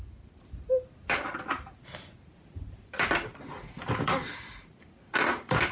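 About five sharp plastic clacks as small plastic dwarf figures are set down one by one on a wooden tabletop.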